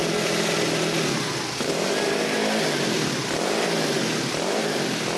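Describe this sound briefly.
Honda Blade's 130 cc single-cylinder four-stroke engine, with a free-flow stainless exhaust and gutted muffler, running steadily.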